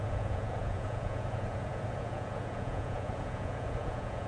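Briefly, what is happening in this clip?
Steady low electrical hum with background hiss from the recording setup.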